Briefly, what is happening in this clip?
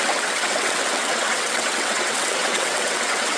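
A small forest river flowing steadily over rocks: a continuous rushing and babbling of water, even in level.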